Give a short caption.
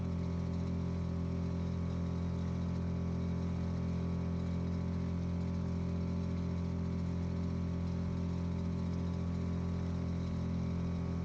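Small outboard motor on a Sportspal canoe running at a steady cruising speed, its pitch and loudness unchanging.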